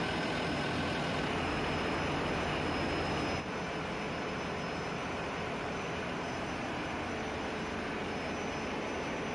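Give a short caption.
Tugboat's twin Mitsubishi S6R2 marine diesel main engines running steadily under test, heard close up in the engine room.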